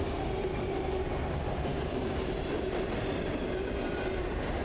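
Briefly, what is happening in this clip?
Freight cars rolling past at speed: autoracks, a tank car and covered hoppers, steel wheels running on rail in a steady, unbroken rumble with a constant tone running under it.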